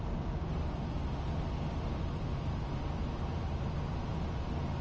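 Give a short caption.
Helicopter in steady flight: a loud, even drone of rotor and engine, strongest in the deep low end.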